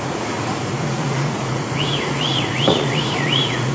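A ski-training poling machine's flywheel whooshing steadily as the handles are pulled, under a low pulsing hum. About halfway through, a high alarm-like tone warbles up and down about twice a second for nearly two seconds, with a single sharp click near its end.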